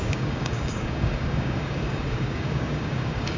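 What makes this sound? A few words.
spoon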